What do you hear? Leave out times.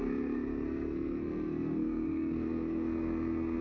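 Honda CB300F's single-cylinder engine running steadily while riding.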